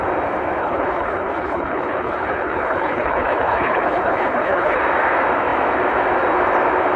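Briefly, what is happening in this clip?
Distant Boeing 767 freighter's jet engines during the landing rollout.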